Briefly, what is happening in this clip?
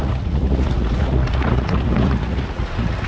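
Wind buffeting the microphone over the rush of a shallow, rippling river, with a few sharp knocks and splashes.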